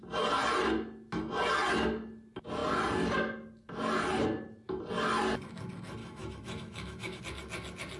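Hand files rasping on the metal frame of a metal shear: a flat file worked in long, even strokes, about one a second. About five and a half seconds in, this gives way to a round file in the frame's curved throat, in quick, short, quieter strokes.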